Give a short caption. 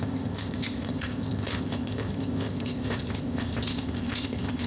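A person chewing crunchy food, with scattered small crunches and clicks over a steady low hum.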